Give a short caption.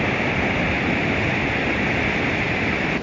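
Ocean surf breaking and washing up a sandy beach.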